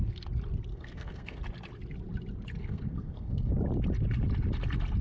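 Shallow seawater splashing and trickling, with many small sharp ticks scattered through it. Wind buffets the microphone in a low rumble that grows heavier in the last couple of seconds.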